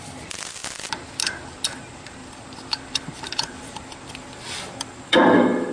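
Small metallic clicks and taps from a screwdriver and fingers working the screws and ignition points in a tractor distributor. About four and a half seconds in, a single louder metal clank rings briefly and fades.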